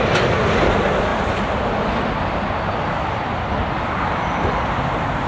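Street traffic: passing vehicles as a steady wash of engine and tyre noise, with one sharp click about half a second in.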